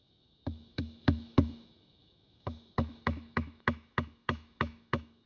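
Wooden baton striking the spine of a Gerber Bear Grylls Ultimate Survival Knife, driving the blade through a branch: four quick knocks, a short pause, then a steady run of about three knocks a second. A steady high-pitched hum sits in the background.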